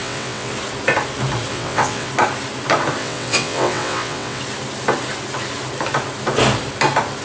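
Wooden spatula stirring and scraping a tomato-onion masala around a stainless steel frying pan, about a dozen irregular strokes, over a steady soft sizzle as the tomatoes fry down into a mash.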